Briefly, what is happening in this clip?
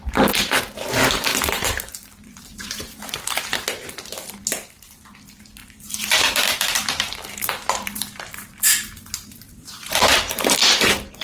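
Thick green crunchy slime with small beads mixed in being squeezed and pressed by hand, crackling and popping in repeated bursts.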